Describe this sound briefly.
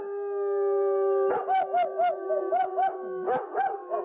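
A German shepherd-type dog and two people howling together like wolves: several long, overlapping howls that waver and slowly fall in pitch.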